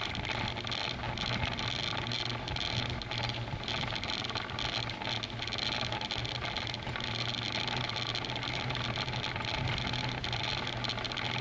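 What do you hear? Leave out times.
Bicycle riding along a tarmac path, heard from a camera carried on the bike: steady wind and tyre noise with frequent small rattles and knocks.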